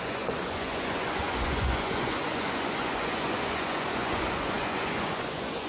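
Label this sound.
stream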